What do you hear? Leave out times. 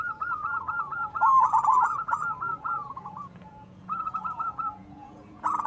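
Zebra doves (perkutut) singing back and forth: repeated phrases of quick, rolling coos, one following another with only brief pauses.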